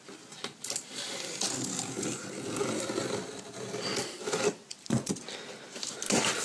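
Scissors cutting along the edge of a cardboard box: a scraping sound with small clicks of the blades, then a couple of sharp knocks from handling the box near the end.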